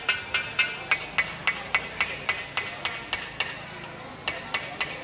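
Rapid, even sharp knocks, each with a short ringing tone, about four a second. They pause for about a second past the middle, then start again.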